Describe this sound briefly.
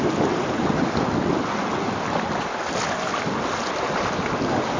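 Wind buffeting the microphone over the steady wash of the sea.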